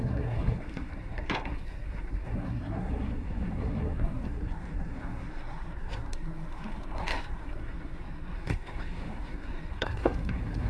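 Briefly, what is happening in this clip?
Wind buffeting the microphone and water splashing around a small boat's hull, with a few sharp knocks as the landing net holding the zander is brought aboard.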